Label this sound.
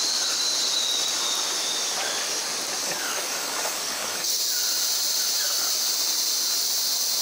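insects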